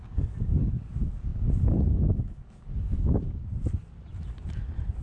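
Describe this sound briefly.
Wind buffeting the microphone in gusts, a low rumble that swells and drops, with irregular footsteps as the camera operator walks.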